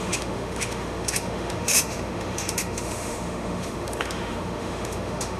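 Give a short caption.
Light, irregular metal clicks and ticks from hand tools, a ratcheting tap wrench and helicoil insertion tool being fitted and turned.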